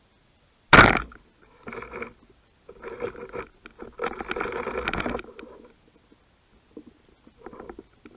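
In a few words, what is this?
speargun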